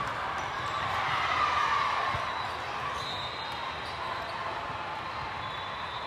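Echoing din of a large hall full of indoor volleyball courts: a steady mix of many voices from players and spectators, with scattered ball hits and thuds. The noise swells briefly about one and a half seconds in.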